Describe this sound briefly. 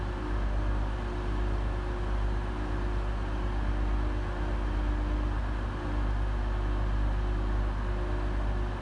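A Northern multiple-unit train running at a station, with a steady low engine drone throughout.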